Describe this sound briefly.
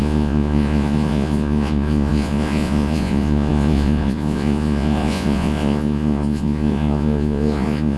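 Engine of an outrigger fishing boat running steadily, a constant low hum, with wind on the microphone.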